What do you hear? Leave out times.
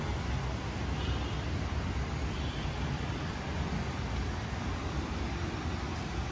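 Steady street traffic noise, with the low rumble of cars, autorickshaws and scooters passing on a wet road.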